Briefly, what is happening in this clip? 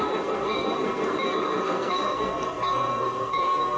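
Diesel locomotive sound from a TCS WOW Sound decoder, played through twin Tang Band speakers in a running HO-scale F7 model.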